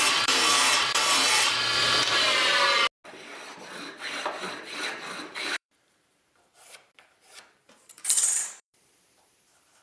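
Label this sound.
hand plane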